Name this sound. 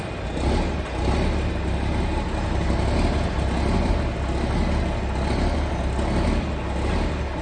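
tractor engine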